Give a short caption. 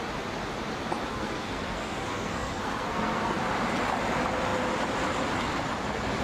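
Steady road traffic noise.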